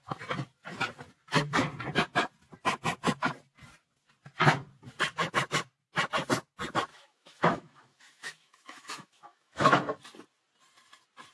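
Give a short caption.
Machete chopping and trimming bamboo: irregular bursts of quick, sharp strikes with short pauses between them.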